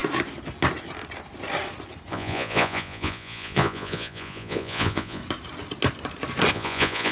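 Toy packaging being handled and pulled apart: irregular crinkling and rustling with scattered sharp clicks and snaps.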